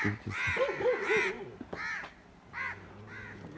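A flock of crows cawing, several harsh caws in quick succession that grow fainter in the second half.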